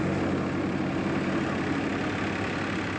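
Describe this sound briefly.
Tractor-driven mustard thresher running steadily under load: the Farmtrac 45 tractor's diesel engine and the thresher's spinning drum and blower fan make a constant, loud mechanical drone.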